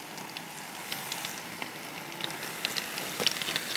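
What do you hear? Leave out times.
Meatballs and garlic frying in hot oil in a clay tajine: a faint, steady sizzle with scattered small crackles and pops.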